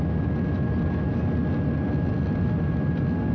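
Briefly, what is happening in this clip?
Airbus A320 cabin noise by the wing during the climb: a steady, loud roar of engines and airflow, with a few steady high engine whine tones over it.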